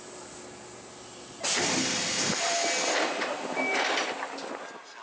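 Keio train's sliding doors opening at the platform: a sudden loud hiss of air about two seconds in that lasts about three seconds, with a few short tones mixed in, over a lower steady train sound before it.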